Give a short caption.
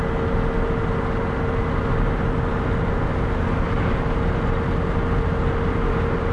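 Road noise inside a car cruising on a motorway: steady tyre rumble and engine drone heard through the cabin.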